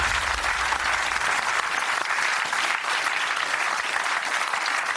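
A studio crowd applauding, with a low rumble underneath that fades out about two seconds in.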